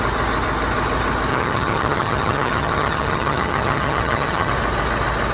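Dump truck's diesel engine running steadily, driving the hydraulic pump as the telescopic tipper cylinder slowly lifts the body. The lift has gone slow at the cylinder's third stage.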